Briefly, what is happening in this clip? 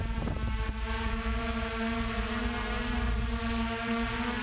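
The six electric motors and propellers of a DJI F550 hexacopter humming, close up, with wind buffeting the microphone.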